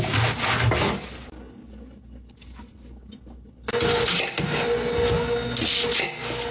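Kitchen knife cutting kale leaves away from their stems, then slicing through apples, in crisp crunching strokes. In the second half a steady hum runs under the cutting, and the sound cuts off suddenly at the end.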